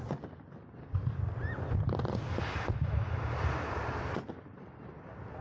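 Fireworks display: aerial shells bursting in sharp bangs. There is one bang just after the start, several in quick succession between about one and three seconds in, and another loud one a little past four seconds, then a brief lull.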